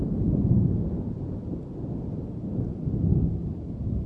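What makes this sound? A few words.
rumble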